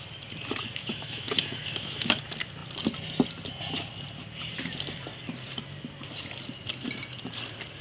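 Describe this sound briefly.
Hands kneading and turning marinated chicken pieces in a stainless steel bowl: irregular wet squelches and small clicks against the metal. A steady high-pitched drone runs underneath.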